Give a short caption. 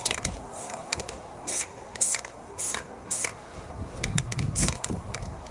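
Aerosol spray paint can hissing in a dozen or so short, quick bursts, dusting paint onto the edges of a trailer board to make it look weathered.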